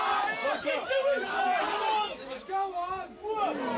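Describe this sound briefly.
Football crowd chanting and shouting, many voices at once.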